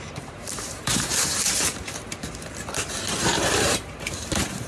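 Box cutter slicing along the packing tape of a cardboard box, a scratchy scraping, with three sharp knocks on the box about a second in, at three seconds and near the end.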